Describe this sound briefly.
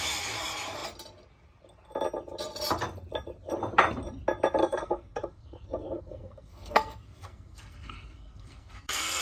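Hot steel axe head being scrubbed and rubbed in a stone water trough: long stretches of gritty scraping with water sloshing, broken by sharp clinks and knocks of metal on stone.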